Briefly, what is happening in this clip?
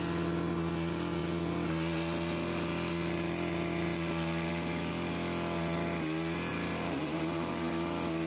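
Stihl FS 87 two-stroke brush cutter idling.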